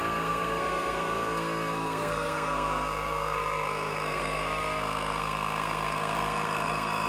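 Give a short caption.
A V840 countertop vacuum sealer's pump motor running steadily, drawing the air out of a bag of ground beef.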